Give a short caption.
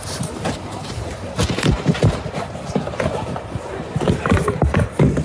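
Footsteps knocking on the floor of a Hong Kong double-decker tram's upper deck.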